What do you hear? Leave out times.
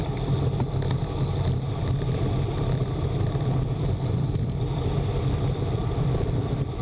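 Steady wind noise buffeting the microphone of a handlebar-mounted camera on a road bike descending at speed, mixed with the hum of tyres on asphalt.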